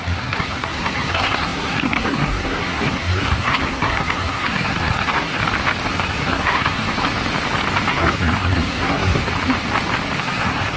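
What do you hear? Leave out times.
Steady rush of wind and road noise from a moving motorcycle, with scattered crackles of wind buffeting the microphone and the engine and tyres rumbling underneath.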